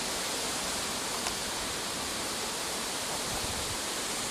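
Steady, even hiss with no clear event, apart from one faint click about one and a half seconds in.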